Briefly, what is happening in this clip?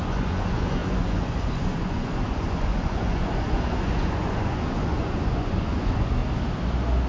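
Road traffic ambience: a steady low rumble of passing vehicles.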